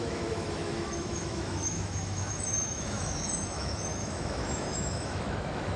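London Underground Central Line 1992 Stock train coming to a stop at a station platform: a steady rumble under a low whine that fades out about two seconds in, with thin high brake squeals through the middle of the stop.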